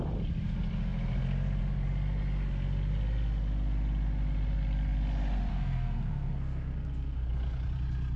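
John Deere Gator utility vehicle's diesel engine running, revving up about half a second in as it drives off and settling back down near the end. A brief clatter comes near the start.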